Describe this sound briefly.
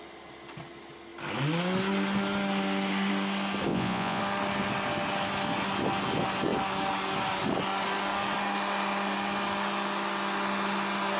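A hand-held air tool used for stripping paint.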